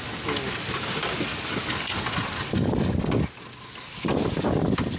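Wind buffeting the microphone in two loud gusts, the first about three seconds in and the second just after, over a steady background of boat and sea noise.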